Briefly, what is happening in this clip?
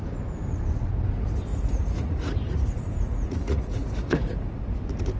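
Small kitchen knife cutting a red onion held in the hand over a wooden board.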